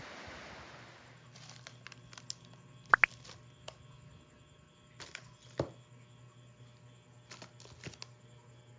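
Small cans and a cracker pack being handled and set down on a plastic table cover: scattered light taps and knocks, with a sharp double click about two and a half seconds in and a duller knock about five and a half seconds in.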